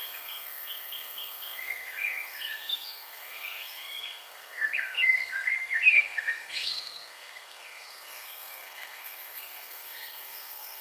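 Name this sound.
bird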